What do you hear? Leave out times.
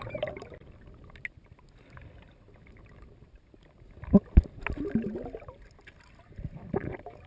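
Muffled underwater sound picked up inside a GoPro underwater housing submerged in a lake.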